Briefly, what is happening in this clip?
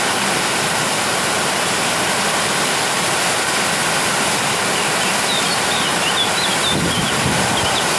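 Stream water rushing and tumbling over rocks in a small cascade, a steady even hiss.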